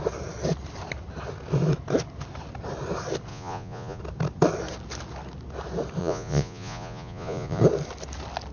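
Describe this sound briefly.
A knife blade shaving thin curls down a wooden stick to make a feather stick.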